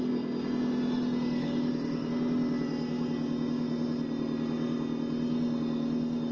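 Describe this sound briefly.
Subaru STI's freshly rebuilt 2.5-litre turbocharged flat-four (EJ257 on an IAG stage 3 solid-deck block) idling steadily in its first minutes of running after the rebuild.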